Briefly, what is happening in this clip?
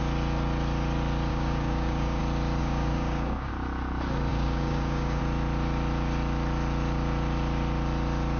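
Gas pressure washer with a 160 cc engine running steadily under load, with a hissing spray over the engine note.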